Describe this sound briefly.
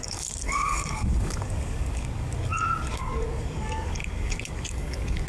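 Cats crunching dry kibble, many small sharp crunches.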